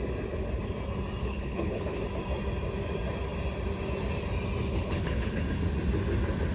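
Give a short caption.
Cars of a Union Pacific freight train rolling past on the rails, a steady rumble of wheels on track that lasts throughout.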